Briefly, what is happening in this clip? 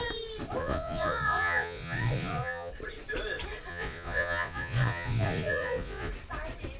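A pencil scratching back and forth on paper, shading in a drawing. Indistinct voices and other sounds play underneath at times.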